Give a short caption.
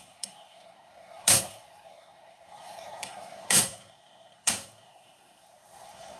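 Sharp knocks at uneven intervals, about six loud ones with lighter clicks between, from a gas monoshock absorber held in a bench vise as its top is worked by hand.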